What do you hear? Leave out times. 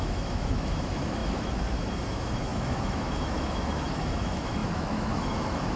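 Steady city street ambience, mostly the low rumble of road traffic.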